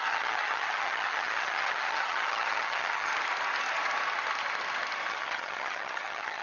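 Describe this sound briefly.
A large audience applauding, with many people clapping in a dense, steady patter that holds at an even level throughout.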